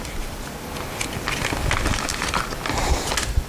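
Light clicks and clinks of loose bolts, nuts and tools being handled, a quick scatter of small taps starting about half a second in and ending a little before the end.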